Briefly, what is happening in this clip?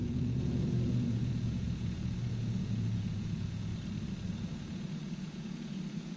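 Kia Rio's 1.6 GDI four-cylinder engine idling steadily.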